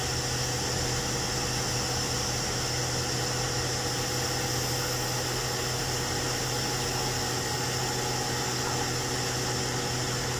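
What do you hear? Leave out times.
Mobile truck cranes' diesel engines running steadily while hoisting a steel beam: a constant hum.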